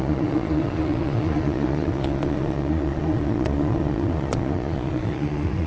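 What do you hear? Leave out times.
Road and engine noise heard inside a moving car's cabin: a steady low rumble with a constant droning hum, and a few faint ticks.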